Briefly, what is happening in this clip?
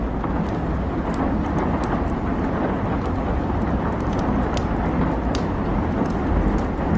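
Wood fire crackling in a fireplace, with scattered irregular sharp pops over a steady low rush of rain.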